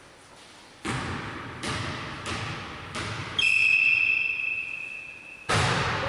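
A volleyball thudding four times, evenly spaced, then a referee's whistle blown in one steady blast of about two seconds, followed by a loud ball strike about five and a half seconds in. Each impact echoes around the large sports hall.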